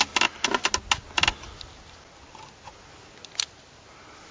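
Camera handling noise: a quick run of sharp clicks and rattles as the camera is adjusted and aimed at the target, then one more click a few seconds later.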